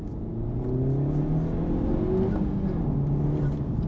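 2017 Honda Civic Type R's turbocharged 2.0-litre four-cylinder heard from inside the cabin while driving. The revs climb for about two and a half seconds, then drop and settle lower.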